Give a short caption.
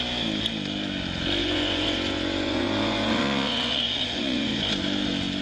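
Dirt bike engine revving up and down continuously as it is ridden along a rough trail, with scattered sharp knocks and clatter from the bike going over the ground.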